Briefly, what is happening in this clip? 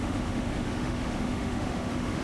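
ED76 AC electric locomotive standing at the platform with its machinery running: a steady, loud mechanical drone with a low hum that holds unchanged throughout.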